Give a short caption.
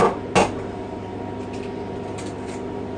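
An egg rapped sharply on the rim of a cup to crack it.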